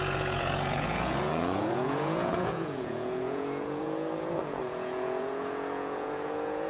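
Alfa Romeo Giulia Quadrifoglio's 2.9-litre twin-turbo V6, fitted with a Ragazzon exhaust, and a second car launching together off a drag-strip start line at full throttle. The engine pitch climbs and drops sharply at upshifts about two and a half seconds in, about four and a half seconds in and near the end.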